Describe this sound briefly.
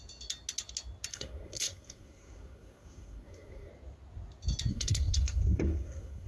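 Hand crimping tool clicking as a terminal pin is crimped onto a harness wire: several clusters of sharp clicks.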